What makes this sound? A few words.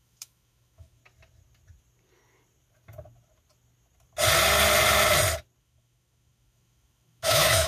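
toy electric motor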